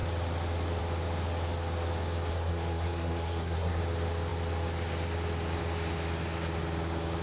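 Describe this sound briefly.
Cessna 152's four-cylinder Lycoming engine and propeller droning steadily in cruise flight, heard from inside the cabin over a steady hiss of air rushing past the airframe.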